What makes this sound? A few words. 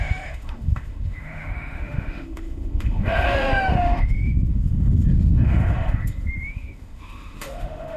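sheep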